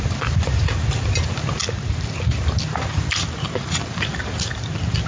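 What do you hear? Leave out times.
Close-up chewing and mouth sounds of people eating rice and grilled fish: many small sharp clicks and smacks over a low steady rumble.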